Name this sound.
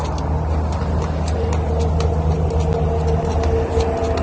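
jump rope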